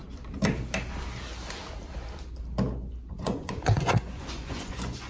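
Scattered light clicks and knocks from hands and tools handling a toggle switch as it is fitted into a metal wall box, the loudest pair about four seconds in.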